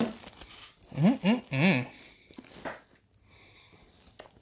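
A man's short wordless "mmm" hums while tasting bourbon: three brief voiced sounds with rising pitch, a little over a second in. A light knock sounds near the start as the tasting glass is set on the table.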